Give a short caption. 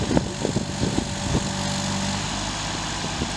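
2013 Volvo ECR38 compact excavator's turbo diesel engine running steadily.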